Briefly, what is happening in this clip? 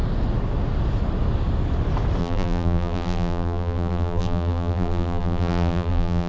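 Steady low outdoor rumble with wind on the microphone, over which a heavy flatbed tarp is dragged and folded on the trailer deck.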